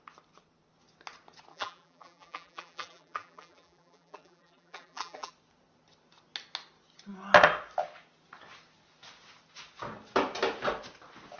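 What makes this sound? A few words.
potato masher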